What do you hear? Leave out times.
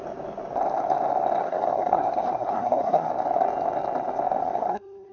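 Stovetop moka pot with a glass upper chamber brewing on the heat.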